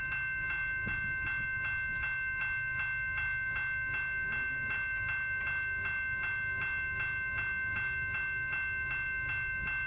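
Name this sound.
crossing bell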